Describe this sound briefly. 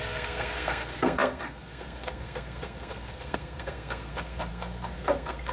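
Electric dog grooming clippers with a #10 blade running at a steady pitch.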